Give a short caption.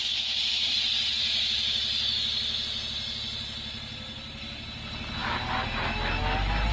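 Loaded 16-tyre Tata truck's diesel engine running.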